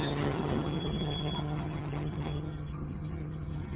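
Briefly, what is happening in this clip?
Railroad cars rolling by with a low rumble and a long, high, steady squeal of steel wheels on the rail.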